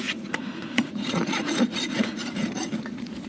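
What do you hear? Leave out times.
Farrier's hoof rasp filing a horse's hoof: a steady run of scraping strokes with a few short pauses.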